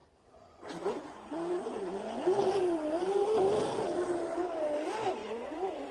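Radio-controlled speedboat under way: its motor gives a whine that wavers up and down in pitch with the throttle, over the hiss of water off the hull. The boat is running with its trim tabs fully down, bow pressed low into the water.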